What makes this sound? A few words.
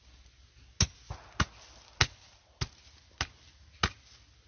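chopping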